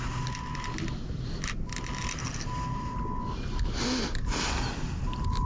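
Fighting a hooked barramundi on a baitcasting rod: a thin steady whine that cuts in and out several times, with scattered sharp clicks and two short rushes of noise about three and a half seconds in.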